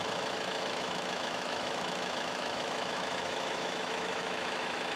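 Audi A4's engine running steadily at idle, heard from underneath the car on a lift.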